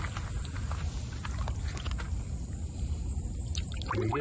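Rustling, steps and small splashes as a snakehead is carried through grass and let go into shallow pond water, over a steady low rumble. Near the end comes a brief loud pitched sound, like a short vocal exclamation.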